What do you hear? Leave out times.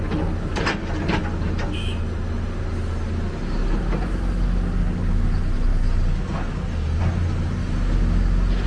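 Heavy excavator's diesel engine running steadily under work.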